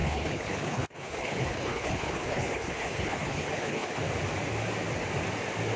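A steady, even rushing noise with no distinct events, broken by a sudden brief dropout just under a second in.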